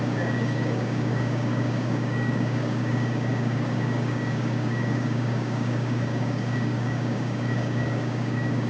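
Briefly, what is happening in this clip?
Underwater treadmill running: a steady motor hum with a thin, constant high whine over it.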